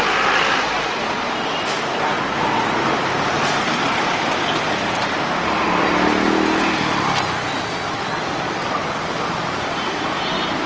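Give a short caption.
Busy street traffic of motorcycles and cars passing, a steady engine and tyre noise with short horn toots now and then.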